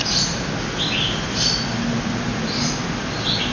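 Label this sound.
bird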